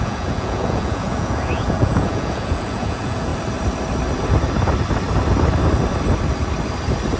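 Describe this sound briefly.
Farm tractor running and rattling as it drives over a field.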